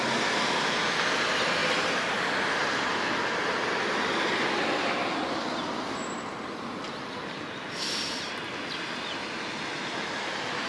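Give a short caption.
Road traffic.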